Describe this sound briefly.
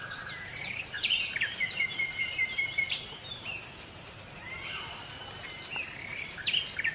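Songbird calls.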